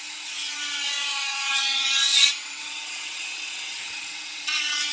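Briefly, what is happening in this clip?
Dremel rotary tool running with a steady high motor whine while its sanding attachment is pressed against the edge of a Kydex sheath to round the edges. Each touch adds a harsh, squealing rasp.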